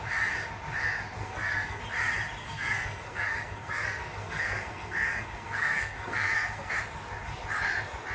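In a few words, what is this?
bird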